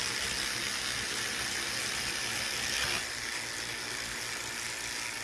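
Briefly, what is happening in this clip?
The engine powering a hydraulic log splitter runs steadily, its pitch dipping under load now and then.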